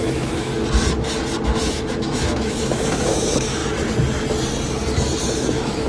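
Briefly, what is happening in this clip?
Sharpie marker tip rubbing and scratching across a canvas textured with modeling paste as long, continuous lines are drawn.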